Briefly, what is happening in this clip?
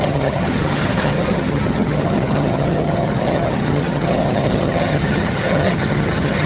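Mazda MX-5 Miata's four-cylinder engine under racing load, heard from inside the cabin over road and wind noise.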